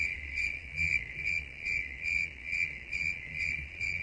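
A faint high-pitched chirp repeating evenly, about two and a half times a second, over a low steady hum.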